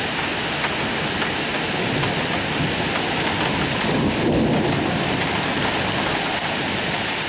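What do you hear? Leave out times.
Steady rain falling in a thunderstorm, with three long rolls of thunder rumbling over it.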